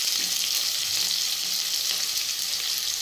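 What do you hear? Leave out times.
Chopped onions sizzling as they fry in hot oil in a nonstick pan, with the ladle scraping and clicking against the pan as they are stirred.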